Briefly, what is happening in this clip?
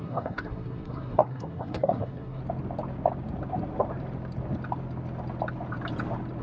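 Truck engine running at low speed, heard from inside the cab as a steady low hum, with frequent irregular clicks and knocks from the truck creeping over the rough dirt trail.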